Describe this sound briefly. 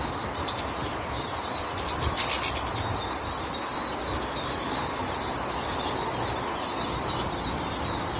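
Small garden birds chirping and twittering continuously around the feeders.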